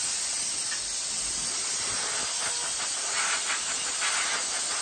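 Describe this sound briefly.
Compressed-air blow gun blasting metal chips off a workpiece on a CNC machine table: a loud, steady hiss that cuts out briefly a few times as the trigger is released.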